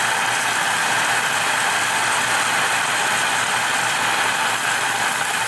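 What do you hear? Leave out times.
Steady machine hum and hiss of an automated welding station running a circular weld around an LPG cylinder's valve boss.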